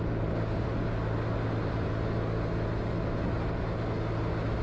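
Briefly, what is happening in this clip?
Yamaha Mio scooter's small single-cylinder four-stroke engine running while riding, with steady road noise.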